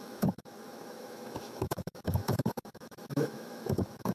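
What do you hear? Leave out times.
Computer keyboard being typed on: scattered single key clicks and short runs of taps with pauses between.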